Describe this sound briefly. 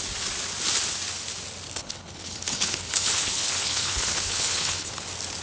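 Dry, ripe wheat stalks rustling and crackling as a bundle is gathered and cut through with a hafted obsidian blade, in bursts with brief lulls.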